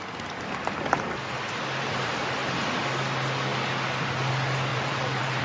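Steady rushing wind noise across the microphone, slowly growing louder, with a low steady hum in the second half.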